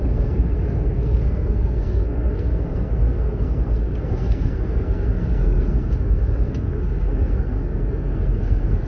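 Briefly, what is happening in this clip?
A car driving along a narrow paved road: a steady low rumble of engine and tyres.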